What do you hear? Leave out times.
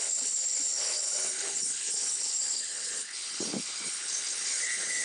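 Angle grinder cutting through the steel wall of an old propane tank: a steady high hiss of the disc on metal with a faint motor whine that wavers as the load changes.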